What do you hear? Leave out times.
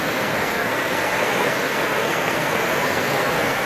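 A shallow, rocky river rushing steadily over whitewater rapids.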